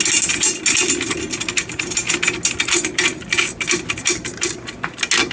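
Metal snare drum tension rods being spun into their lugs by hand for finger-tightening: a rapid, irregular run of small metallic clicks and ticks.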